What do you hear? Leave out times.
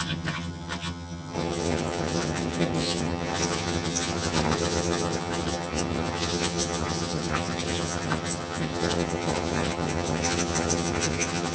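Close-up eating sounds: chewing grilled beef intestines (gopchang and daechang), with many small clicks of wooden chopsticks against the dish.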